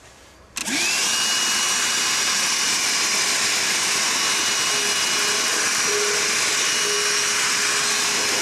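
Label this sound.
handheld vacuum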